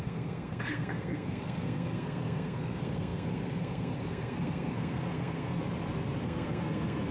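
Automatic car wash machine running, heard from inside the car's cabin as a steady low rumble that slowly grows louder.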